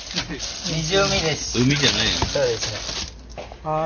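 People talking, with plastic bags rustling and a single sharp click about two and a half seconds in.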